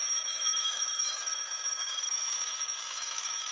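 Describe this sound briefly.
Autocall electric fire alarm bells ringing steadily, set off from a pull station, with the control panel's trouble bell also ringing.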